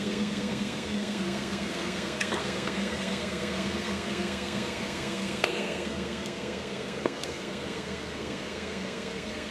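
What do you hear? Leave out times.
Steady machine hum with a strong low drone, under a noisy clatter, with occasional sharp clinks and knocks.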